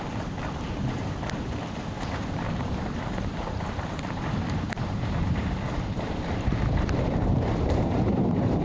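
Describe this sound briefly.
Heavy rain falling steadily during a thunderstorm, as an even hiss.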